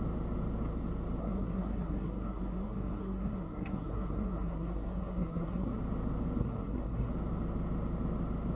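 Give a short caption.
Steady hum of a stationary car idling, heard from inside the cabin.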